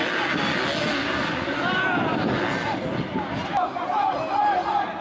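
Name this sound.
football players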